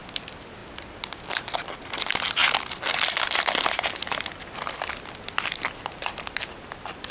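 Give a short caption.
Foil Pokémon booster pack being torn open and crinkled by hand.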